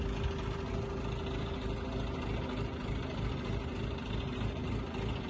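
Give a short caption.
Diesel engine of a Hydra mobile crane running steadily, with a constant hum over a low rumble, while its hook hangs on the cable over the wreck.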